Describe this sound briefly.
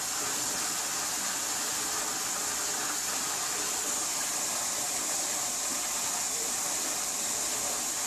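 Commercial flushometer toilet running without stopping: a steady, unbroken rush and hiss of water that never shuts off.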